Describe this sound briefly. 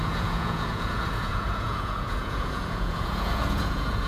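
Engine and road noise of a moving vehicle, heard from inside its cabin, running steadily throughout.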